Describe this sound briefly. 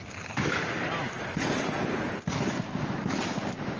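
Repeated bursts of automatic gunfire, loud and rapid, in several long volleys with brief lulls between them.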